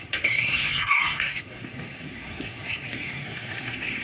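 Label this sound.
cooking pan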